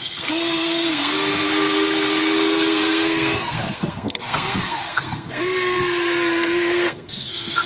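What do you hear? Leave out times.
Small electric gear motors of a toy RC excavator whining as it drives its tracks and works its arm. The whine comes in stretches that start and stop, sometimes stepping up or down in pitch.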